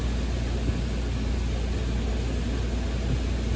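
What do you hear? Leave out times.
Willis 32120ENC CNC flat-bed lathe running, its spindle turning a workpiece in the chuck: a steady low hum under an even rush of machine noise.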